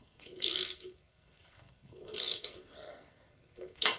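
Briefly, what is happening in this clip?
Ratchet wrench clicking in about six short bursts as it turns the crankshaft bolt on a Ford Essex V6's harmonic balancer.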